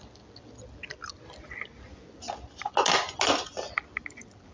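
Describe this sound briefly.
Close-up eating of dal, rice, papad and salad.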